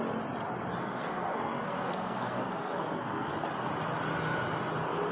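Steady road traffic noise, a continuous rumble and hiss of passing vehicles.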